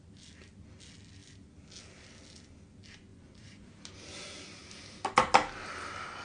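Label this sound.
razor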